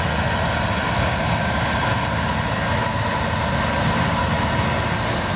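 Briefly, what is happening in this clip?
Claas Lexion 770 TT combine harvester threshing rapeseed under load: a steady drone of engine and threshing machinery, with thin high whines from its drives over it.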